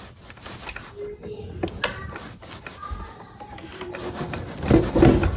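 Handling noise from fingers working a plug-in control board in its slot inside an open solar inverter: light rubbing and small clicks, one sharp click about one and a half seconds in and two louder knocks near the end.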